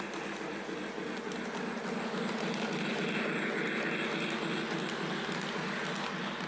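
Lionel LionChief Polar Express toy train running along its track, a steady hum and rumble with scattered small clicks. It grows louder, with added hiss, as the locomotive, tender and coach pass close by about two and a half to three and a half seconds in.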